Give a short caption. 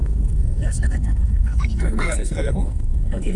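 A car driving, heard from inside the cabin: a steady low rumble of engine and tyres on a concrete road, with people talking at times over it.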